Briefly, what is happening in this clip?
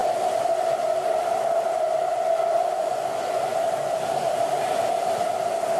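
Beijing Subway Line 14 train running, heard from inside the car: a steady hum with one constant tone, holding at an even level.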